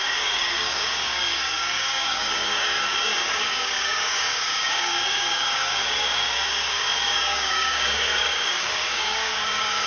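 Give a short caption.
E-flite SR120 micro electric RC helicopter in flight: its small electric motors whine steadily and the rotor whirs.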